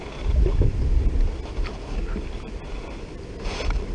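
Wind rumbling on an action-camera microphone, a steady low buffeting that swells briefly about half a second in, with a few faint knocks as a bass is lifted by hand into a kayak.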